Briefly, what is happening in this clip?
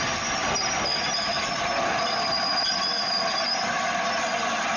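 LNER A4 steam locomotive 60007 Sir Nigel Gresley standing in steam.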